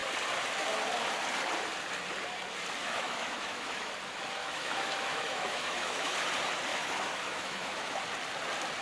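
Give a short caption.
Small waves washing onto a sandy shore: a steady rush of surf.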